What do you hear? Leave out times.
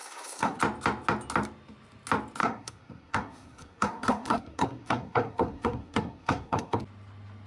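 Tap water running and splashing over live mussels in a stainless mesh strainer as they are rinsed.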